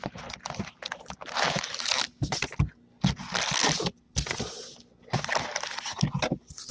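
Cardboard trading-card hobby box and wrapped card packs being handled, the wrappers crinkling and the cardboard scraping in about four short bursts, loudest about four seconds in.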